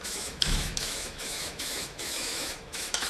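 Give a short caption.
Aerosol spray paint can hissing in short bursts as light grey paint is sprayed onto steel trike parts.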